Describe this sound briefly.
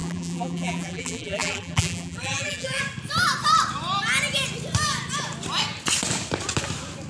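Several people calling out and shouting over one another during a volleyball game, with a few sharp slaps of hands striking the ball.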